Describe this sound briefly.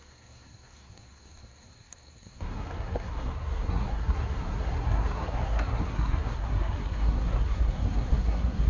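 Wind on the microphone of a camera mounted on a moving car's hood.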